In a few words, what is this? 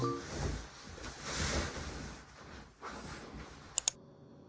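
ice dispenser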